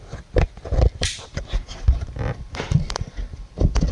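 Irregular sharp clicks and knocks of things being handled, about a dozen in four seconds, the sharpest about a second in.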